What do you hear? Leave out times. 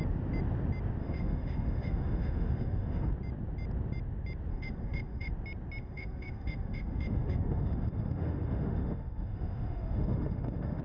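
Wind buffeting the camera microphone during a paraglider flight.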